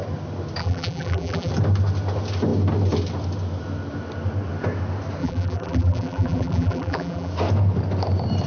Lom, Česká republika - elevator
more infos in czech: